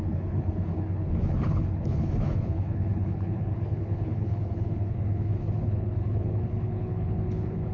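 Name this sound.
bus engine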